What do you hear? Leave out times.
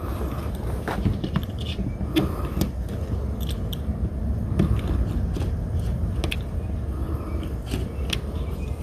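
Scissors snipping and scraping along the edge of a screen door frame as excess screen mesh is trimmed, heard as a series of small irregular clicks.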